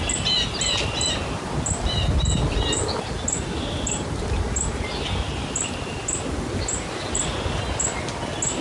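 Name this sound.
birds and insect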